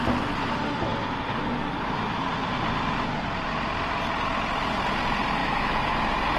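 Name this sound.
tractor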